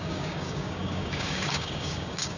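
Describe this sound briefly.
Hands working and breaking up packed potting soil in a plastic flower pot to free a root ball.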